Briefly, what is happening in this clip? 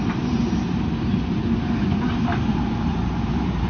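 JCB 3DX backhoe loader's diesel engine running steadily as the backhoe dumps soil and swings back to dig.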